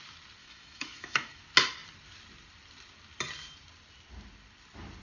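A metal utensil clinking and scraping against a stainless steel frying pan as noodles are stirred and tossed, about five sharp clinks with the loudest a little past one and a half seconds in. A faint steady hiss runs underneath, and a low dull rumble comes near the end.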